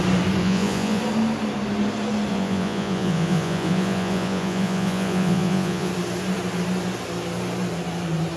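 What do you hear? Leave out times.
Diesel pulling tractor's engine running hard under load as it drags a weight-transfer sled.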